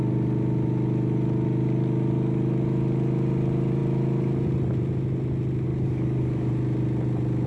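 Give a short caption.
Vehicle engine and road noise heard from inside while driving: a steady engine drone.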